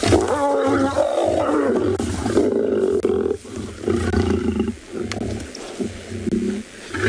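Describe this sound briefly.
Lions growling over a freshly killed warthog as they feed, a rough low rumble that keeps going.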